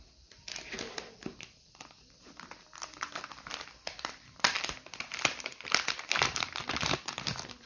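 Clear plastic zip bag crinkling and rustling as it is handled, a dense run of crackles from about half a second in until near the end.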